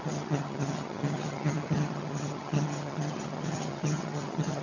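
Marker pen writing on a whiteboard: a run of short, faint scratchy strokes, two or three a second.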